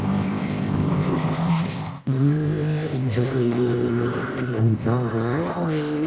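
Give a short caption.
Rally car engines at full throttle, heard in three clips cut together.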